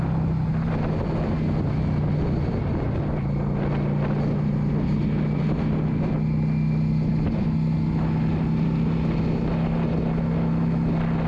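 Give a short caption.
Yamaha V Star 650's air-cooled V-twin engine running steadily at cruising speed, with wind and road rush.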